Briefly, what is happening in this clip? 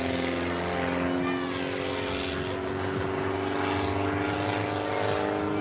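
A Christen Eagle aerobatic biplane's 200 hp Lycoming IO-360 four-cylinder engine and propeller running overhead in flight, a steady drone whose pitch shifts slowly up and down as the plane maneuvers.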